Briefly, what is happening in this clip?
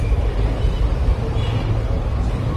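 Steady low rumble.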